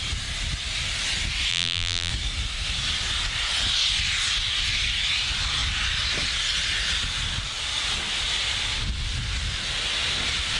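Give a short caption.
Steady, loud steam hiss from GWR Castle Class 4-6-0 steam locomotive 5029 Nunney Castle standing at a station platform, with a low rumble underneath.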